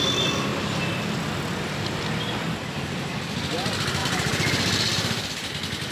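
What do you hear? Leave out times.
Motorcycle engines running in a slow-moving bike rally, mixed with the talk and calls of many men's voices.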